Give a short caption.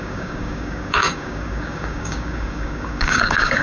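Keystrokes on a computer keyboard typing a short word.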